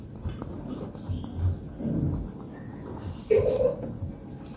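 A marker rubbing and scratching on paper as a drawing is coloured in with short back-and-forth strokes. About three and a half seconds in, a brief pitched sound stands out above it.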